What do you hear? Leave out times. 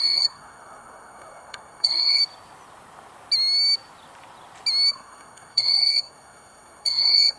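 Killdeer calling over and over.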